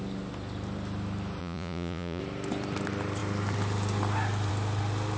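Hoofbeats of a ridden horse on a sand arena, over a steady low hum that grows a little louder about halfway through.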